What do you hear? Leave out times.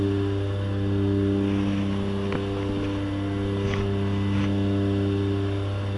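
Propeller aircraft engine drone heard from inside the cabin, a loud steady hum that throbs in a slow regular beat.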